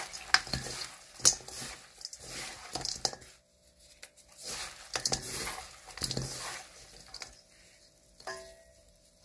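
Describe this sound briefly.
Gloved hands tossing chicken feet with herbs and vegetables in a stainless steel bowl.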